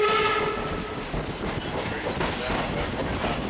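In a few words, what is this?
train horn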